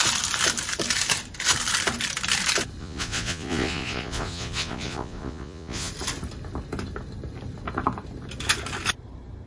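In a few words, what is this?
aluminium foil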